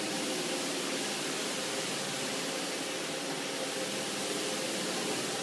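BRS 320 automatic carpet washing machine running, its four gearbox-driven brushes scrubbing a wet, foamy carpet: a steady machine drone with a few low hum tones under an even wash of water and scrubbing hiss.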